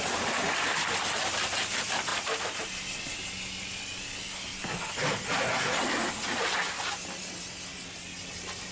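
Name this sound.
hose water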